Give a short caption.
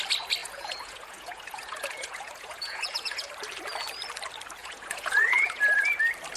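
Small songbirds singing in rapid chirps, fast trills and short whistles, over a steady trickle of running water.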